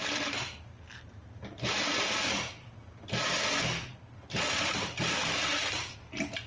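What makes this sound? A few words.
sewing machine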